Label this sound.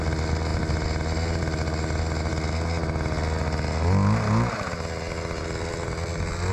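hedge trimmer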